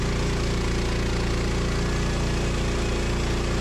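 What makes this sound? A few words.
sawmill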